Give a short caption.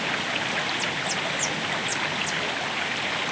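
Steady rushing of a flowing stream, with birdsong over it.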